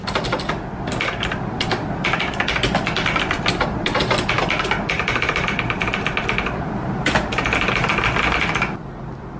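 Fast typing on a KnewKey retro typewriter-style mechanical keyboard with round keycaps: rapid clacking keystrokes in runs broken by short pauses, stopping about a second before the end.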